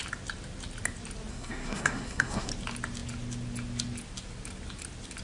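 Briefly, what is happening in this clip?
Mini piglet chewing and smacking its mouth, with many small clicks.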